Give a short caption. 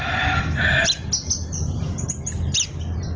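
Crimson sunbird singing.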